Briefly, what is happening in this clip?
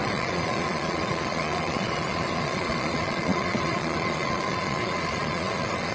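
Steady machine drone with a constant whine, holding an even level throughout.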